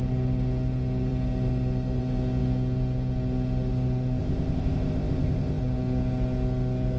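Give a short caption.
McDonnell Douglas MD-82's rear-mounted Pratt & Whitney JT8D turbofan engines running steadily at low power while the aircraft taxis, heard from inside the cabin right beside the engine. A steady deep drone with several fixed whining tones above it, with no spool-up.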